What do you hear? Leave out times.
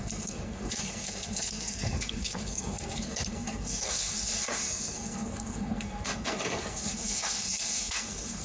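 Plastic cat-puree pouch being squeezed and pressed against the rim of a pet bowl: scattered small crinkles and clicks, with a few sharper taps, over a steady low background hum.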